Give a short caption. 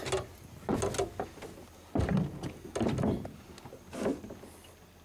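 Heavy baitcasting rod and reel creaking and clicking under the pull of a big stingray, with irregular knocks.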